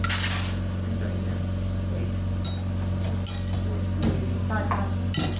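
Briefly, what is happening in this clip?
Metal surgical instruments clinking several times, with a few short rustles, over a steady low hum.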